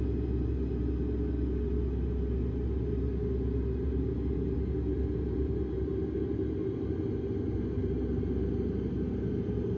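A steady low rumbling drone, even throughout, with no distinct events.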